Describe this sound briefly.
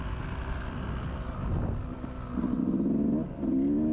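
Dirt bike engine revving hard, its pitch climbing and dropping again and again as it accelerates and shifts through the gears, with a steady rush of noise underneath.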